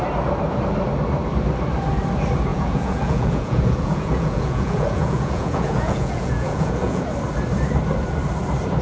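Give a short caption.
SMRT C751B metro train heard from inside the carriage while running at speed.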